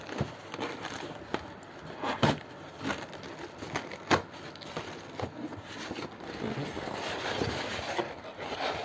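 Plastic packing bag crinkling as it is pulled out of a polystyrene foam packing insert, with scattered sharp clicks and knocks. Near the end, rough scraping and rubbing as the foam insert is lifted off the sewing machine.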